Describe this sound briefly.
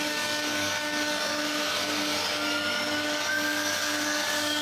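Three-spindle CNC router running: its 3.5 kW air-cooled spindles give a steady high whine, while the axis servo motors add whines that slowly rise and fall in pitch as the gantry moves.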